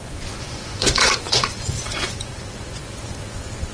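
Small plastic and metal parts of a disassembled arc lighter being handled. About a second in comes a short run of light clicks and scraping, ending in one sharp click.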